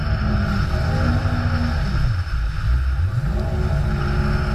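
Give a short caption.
Jet ski engine running at speed, with a loud rush of wind and water on the hull-mounted camera.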